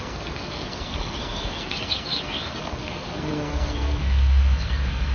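Outdoor countryside ambience with small birds chirping and twittering in quick high calls; about three and a half seconds in, a steady low rumble comes in underneath.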